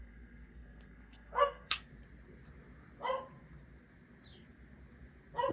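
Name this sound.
dog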